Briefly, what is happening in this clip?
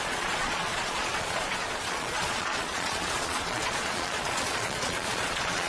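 Steady rainfall, with many separate sharp drop splashes heard through an even hiss.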